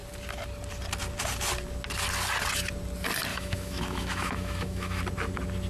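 Hands handling plastic cable connectors: scattered sharp clicks and rustling, with a brief loud scrape about three seconds in, over a steady low hum.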